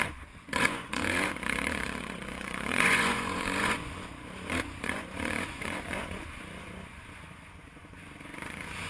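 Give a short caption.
Dirt bike engine revving on and off over a rough trail, with knocks and clatter from the bike.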